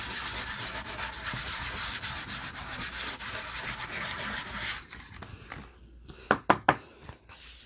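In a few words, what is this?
nail file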